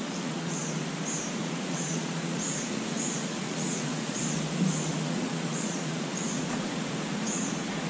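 A high, short chirp from a small animal, repeated about every half second, over a faint low hum.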